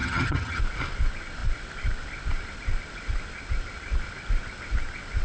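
Footsteps of a person walking over rocks, dull low thumps about twice a second in a steady walking rhythm, with a faint steady high-pitched hum behind them and one sharp click about half a second in.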